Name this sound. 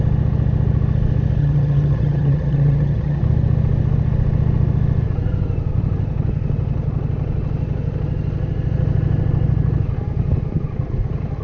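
motorcycle engine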